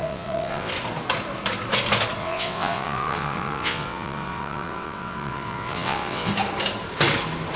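Mechanical tire-gripping lift-assist at work: clanks and knocks of the gripper and the tires being handled, over a motor whine that rises in pitch for a few seconds and then levels off. The loudest knock comes near the end.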